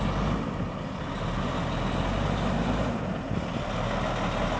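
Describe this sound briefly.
Caterpillar C13 diesel engine of a 2007 Kenworth T800 semi tractor running as the truck reverses.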